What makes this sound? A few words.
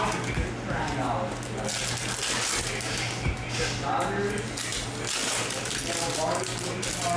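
card pack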